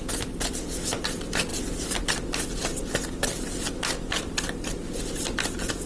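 A deck of tarot cards being shuffled by hand: a quick, uneven run of sharp card clicks, several a second.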